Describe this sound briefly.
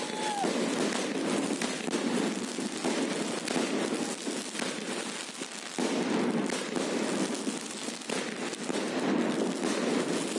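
Aerial fireworks going off in a continuous barrage of rapid pops and crackles.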